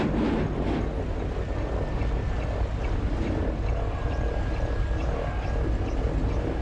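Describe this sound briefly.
Wind and water noise aboard a sailing yacht.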